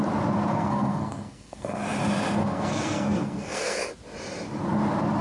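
Merrithew V2 Max Plus Pilates reformer carriage rolling out and back along its rails in three roughly two-second strokes, with a low steady hum from the wheels and heavy breathing over it.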